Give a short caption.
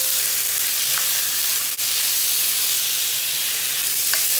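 Diced chicken breast sizzling in hot oil in a nonstick wok with onions and curry leaves, a steady hiss, while a spatula stirs and turns the pieces, with a few sharp clicks of the spatula on the pan.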